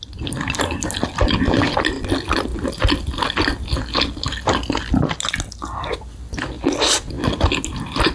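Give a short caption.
Close-miked chewing and crunching of crispy fried chicken wings: a dense, irregular run of quick crackling bites and chews.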